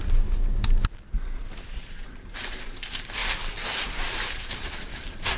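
A low rumble on the microphone that cuts off suddenly about half a second in, then footsteps crunching through dry leaf litter in irregular bursts from about two and a half seconds in.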